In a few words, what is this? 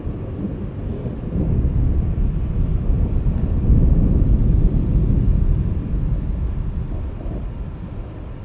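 rumble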